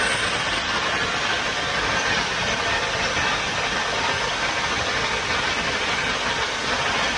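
Fully automatic crystal-pendant making machine running, a steady even mechanical noise.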